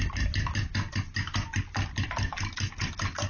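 Fork beating eggs in a bowl, clicking against the bowl in a fast, even rhythm of about seven strokes a second.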